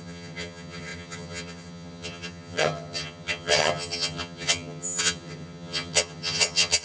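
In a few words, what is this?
cover panel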